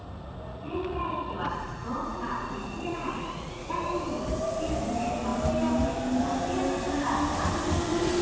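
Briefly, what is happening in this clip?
Tobu 30000 series electric train pulling out of the station, its inverter and traction-motor whine rising steadily in pitch as it gathers speed, over wheel and rail noise.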